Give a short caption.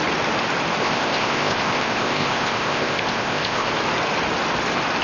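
Heavy rain falling steadily on dense leafy vegetation.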